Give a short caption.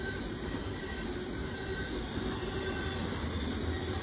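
Double-stack intermodal freight cars rolling past at close range: a steady, loud rumble of steel wheels on rail, with faint squeals coming and going.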